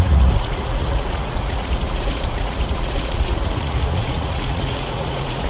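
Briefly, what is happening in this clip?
Ground-level jet fountain: water jets shooting up out of paving and splashing back down onto the wet stone, a steady rushing patter.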